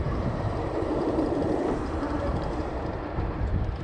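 Wind rushing over the microphone and a BMX bike's tyres rumbling on asphalt while it coasts fast downhill, a steady noisy rumble.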